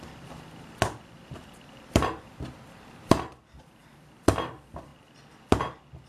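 Homemade white glue slime slapped down onto a table five times, about one smack every second.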